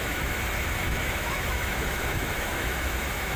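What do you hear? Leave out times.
Passenger train running along the track, heard from inside the coach at an open barred window: a steady, even rumble and rush of wheels and air.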